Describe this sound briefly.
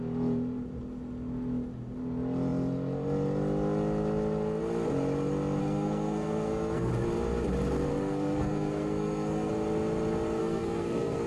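Mercedes-AMG GT R's 4.0-litre twin-turbo V8 heard from inside the cabin, accelerating hard through the gears: the engine note climbs.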